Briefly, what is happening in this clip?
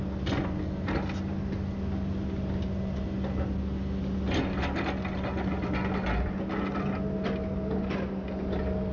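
Tigercat T234B knuckleboom log loader's diesel engine running steadily, heard from the operator's cab.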